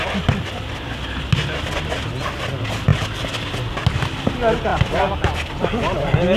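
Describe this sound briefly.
A nohejbal ball being kicked and headed by players and bouncing on a clay court: sharp thuds come at irregular intervals through a rally. Players' voices are faint, and there is a low steady hum for about the first two-thirds.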